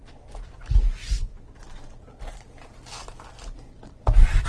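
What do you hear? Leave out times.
Wrapped trading card packs rustling and sliding against each other and the cardboard box as they are pulled out and stacked, with small taps as packs are set down.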